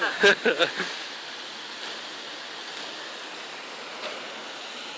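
A woman's voice for about the first second, then a steady hiss of background noise.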